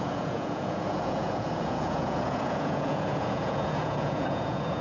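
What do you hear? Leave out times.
Tatra 815 8x8 truck's diesel engine running loud and steady as the truck crawls through mud.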